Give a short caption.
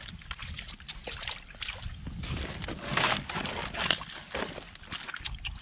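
Hands squelching and splashing in shallow muddy water, with irregular wet slaps and sloshes as catfish are groped for in the mud.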